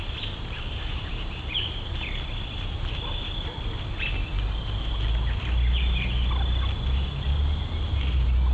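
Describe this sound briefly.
A flock of wild turkeys feeding, with many short, high-pitched calls throughout.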